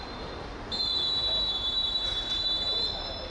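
Referee's whistle: a short blast that ends just after the start, then a long, steady, shrill blast of nearly three seconds.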